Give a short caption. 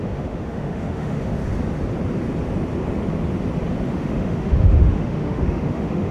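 Surf washing onto a pebble beach.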